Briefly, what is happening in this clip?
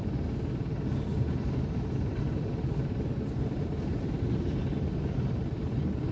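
Freight train of tank cars rolling through a level crossing: a steady low rumble of wheels on rails.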